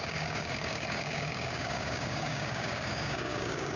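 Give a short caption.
Electric hand mixer whipping egg whites into meringue in a glass bowl, running in two long stretches, each starting with a rising whine as the motor spins up. Before it, a utensil clicks and taps against a glass jug as flour is stirred into the batter.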